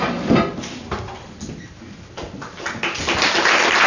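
A room audience starts applauding about three seconds in, the clapping building and carrying on, after the last word of a spoken introduction.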